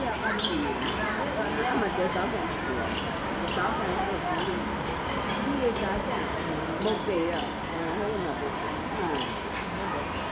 Ln., Sec., Xingnan Rd., Zhonghe Dist., New Taipei City - Old woman
Old woman, Traffic Sound, Small park, Birds singing
Sony Hi-MD MZ-RH1 +Sony ECM-MS907